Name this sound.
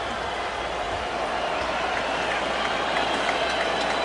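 crowd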